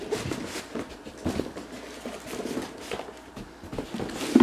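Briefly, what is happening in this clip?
A cardboard box being handled and opened by hand.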